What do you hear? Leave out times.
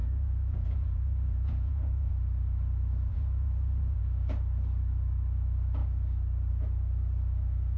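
High-pressure drain jetter's engine running at a steady low drone, with a few sharp clicks or knocks over it.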